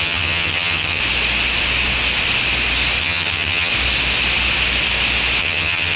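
Steady, even hiss of tropical forest ambience, with a few faint short chirps near the end.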